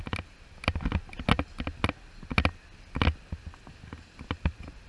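Footsteps and knocks of the carried camera jostling with each stride while walking on a paved sidewalk. There is a sharp thump about every half second, with lighter clicks between.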